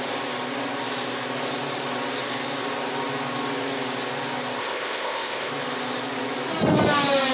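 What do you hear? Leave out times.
Steady machine hum holding several even tones over a hiss, like a fan or motor running.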